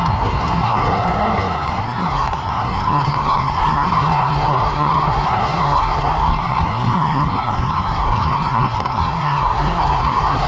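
Steady rushing of wind and tyre road noise picked up by an action camera on a road bike rolling at about 23 km/h, with a constant low hum under it.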